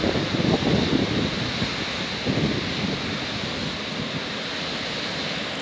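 Waves breaking on a lake beach in a strong wind: a steady rush of surf, with wind gusting against the microphone in low rumbling pulses during the first three seconds or so.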